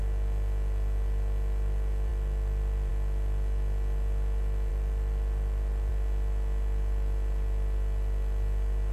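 A steady low electrical hum, unchanging, with a few faint steady higher tones above it.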